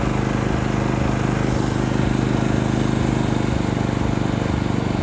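Small gasoline engine running steadily at speed, driving an axe that spins on a horizontal shaft.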